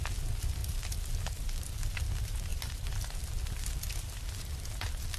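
Wood fire crackling: irregular sharp pops and snaps over a low steady rumble, with one louder pop about four and a half seconds in.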